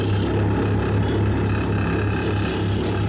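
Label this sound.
wood lathe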